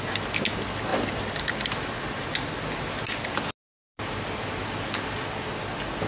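Short rustle of handling at the start, then sharp plastic clicks and taps as LEGO Technic motor cable plugs are pressed onto the battery box and a gear is fitted to a motor. The loudest click comes about three seconds in, and the sound drops out completely for a moment soon after.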